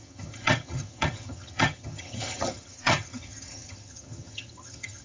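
A spatula stirring a wet mustard-and-vinegar paste in a bowl, with soft scraping and several sharp taps against the bowl, the loudest about a half, one and a half and three seconds in.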